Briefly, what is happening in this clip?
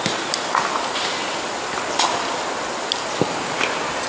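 Tennis balls being struck by rackets and bouncing on a hard court.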